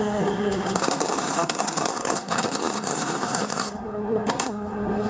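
Hand-tool work on a steel compressor frame: metallic clinking and a dense run of rapid clicks from about a second in until about four seconds in, then a few single clicks.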